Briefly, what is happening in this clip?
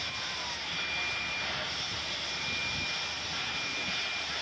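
Standing steam locomotive 3801, a streamlined NSWGR C38-class Pacific, letting off steam in a steady, loud hiss.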